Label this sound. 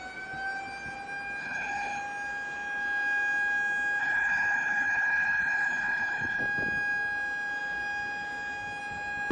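missile launch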